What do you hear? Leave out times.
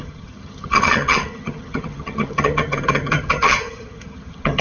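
Long steel bolts being drawn out of freshly drilled holes through aluminum kayak-launch brackets, scraping and rubbing metal on metal in short repeated bursts, with a couple of sharp knocks.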